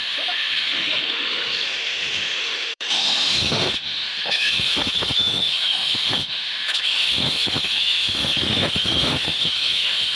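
Angle grinder cutting a metal tile-profile roofing sheet: a steady high whine with repeated harsher, louder stretches as the disc bites into the metal. The sound cuts out for an instant about two and a half seconds in.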